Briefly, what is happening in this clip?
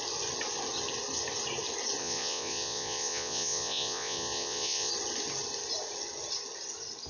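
Water with scattered small drips and ticks.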